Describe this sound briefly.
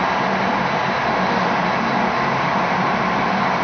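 Train running steadily at speed, a continuous even rumble heard from the driver's cab.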